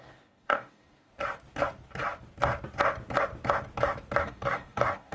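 Kitchen knife chopping strips of lemon peel on a wooden cutting board, a steady run of blade strikes at about three a second. The strikes begin after a short pause, just under half a second in.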